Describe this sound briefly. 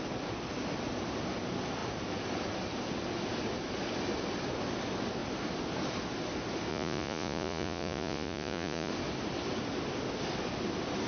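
1974 Hansa escalator running, a steady even noise heard from on board while riding it up the long incline.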